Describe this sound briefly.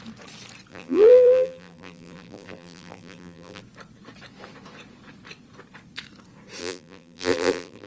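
Person eating rice vermicelli noodles.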